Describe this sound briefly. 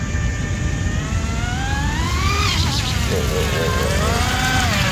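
Electric RC speedboat's motor whining over the water, its pitch climbing and dropping several times as the throttle is opened and eased.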